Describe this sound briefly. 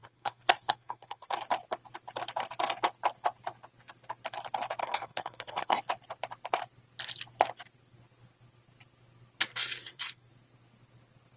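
Quick runs of light tapping as ink is dabbed through a stencil onto a paper journal page.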